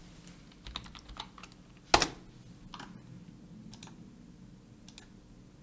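Light, scattered clicks of a computer keyboard and mouse, with one sharper click a little over one and a half seconds in.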